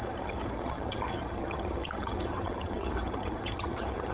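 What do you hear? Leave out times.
A person eating rice and chicken feet curry by hand close to the microphone: chewing.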